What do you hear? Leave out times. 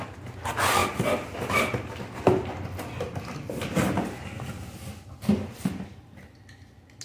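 Cardboard shipping box being cut open with a box cutter and handled: irregular scraping, rustling and tearing of cardboard and packing tape, with knocks as the boxed player is pulled out.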